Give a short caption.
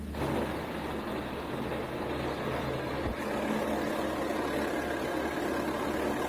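Mini water-borehole drilling rig running, its drill rod turning down into the ground over a steady low engine hum.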